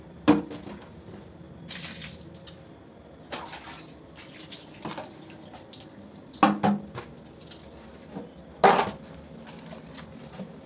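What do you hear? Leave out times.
Bathroom cleaning in a small tiled room.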